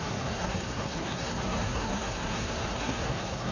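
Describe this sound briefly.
Heavy thunderstorm rain and high wind pounding a car, heard from inside the car: a steady, loud rush of rain with a low rumble of wind buffeting underneath.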